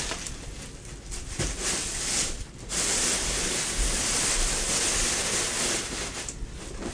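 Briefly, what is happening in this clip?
Thin plastic carrier bag rustling and crinkling as hands dig into it and lift out foam takeaway boxes.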